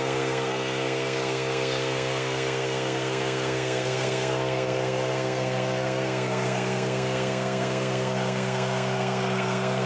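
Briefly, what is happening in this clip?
Wood-Mizer LX150 portable sawmill running steadily under load as its band blade cuts along a log, an even engine hum under a hiss of sawing.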